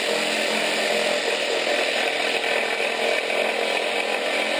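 Handheld power tool spinning a transmission mount bolt through its bracket into the tunnel nut, a steady whir that holds unchanged.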